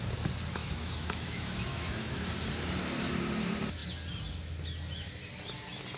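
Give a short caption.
A few light metallic clicks as steel crankshaft main bearing shells are handled and pressed into the engine block's saddles.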